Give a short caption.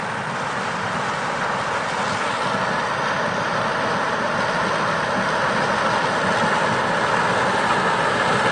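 New Holland TX66 combine harvester running under load as it harvests corn, its diesel engine and threshing machinery making a continuous drone.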